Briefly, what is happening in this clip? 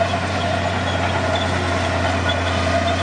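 Komatsu D60P bulldozer's diesel engine running steadily under load as the blade pushes a pile of soil, its note shifting slightly a few times.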